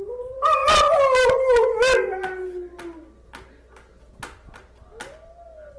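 A dog howling: a long howl that falls in pitch over about two seconds, then a shorter howl near the end that rises and falls. Several short, sharp sounds are scattered through it.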